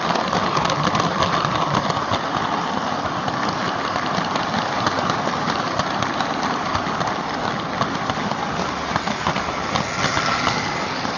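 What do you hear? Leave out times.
Märklin H0 model train rolling on pressed-steel M-track, heard from a car within the train: a steady metallic rattle of the wheels with rapid clicks over rail joints and points.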